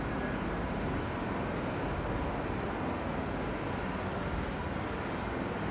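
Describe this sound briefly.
Passenger coaches of a departing locomotive-hauled train rolling out over the station tracks, a steady rumble that slowly fades as the train draws away.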